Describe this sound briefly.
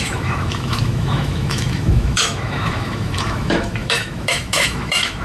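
Eating utensils clicking and knocking against a dish at irregular moments, with chewing in between.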